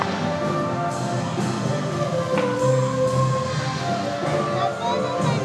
Manlleu, Barcelona, España - Revetlla de Sant joan